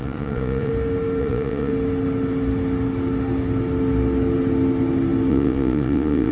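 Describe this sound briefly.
Airliner's jet engines at taxi power heard from inside the cabin.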